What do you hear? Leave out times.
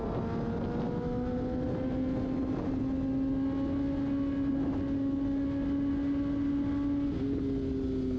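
Kawasaki ZX-10R's inline-four engine running under way.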